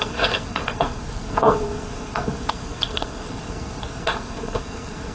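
Quick run of small clicks and ticks from an airsoft rifle's metal flash hider and barrel being handled and unscrewed, then a louder metallic clack with a brief ring about one and a half seconds in, and a few scattered clicks after.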